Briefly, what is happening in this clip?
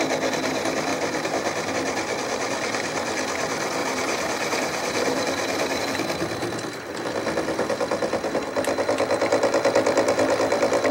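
A Sieg SX2P mini mill's end mill taking a facing cut across a brass bearing half, the spindle running with a steady, dense machining whine and chatter.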